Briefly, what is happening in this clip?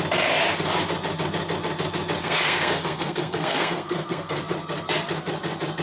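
CNY E900 computerised embroidery machine stitching a design, its needle running in a fast, even rhythm.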